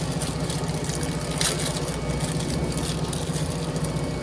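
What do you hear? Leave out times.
An engine idling steadily, with a few sharp clicks and knocks scattered over it.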